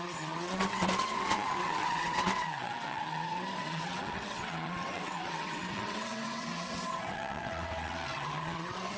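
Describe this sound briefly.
Two drift cars sliding in tandem, their engines revving up and down while the tyres screech steadily.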